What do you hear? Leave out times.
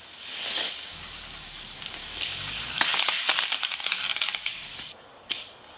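Crunching and snapping of dry leaves and sticks under a car driving over the forest floor.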